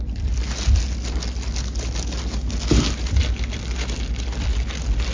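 Thin disposable plastic glove crinkling and rustling as a gloved hand presses and spreads raw minced beef over noodles in a bowl, a steady crackle that peaks a little over two and a half seconds in.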